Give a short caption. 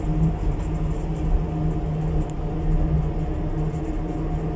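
Steady mechanical hum of a lift car, with a constant low tone and a fainter, higher whine over a low rumble.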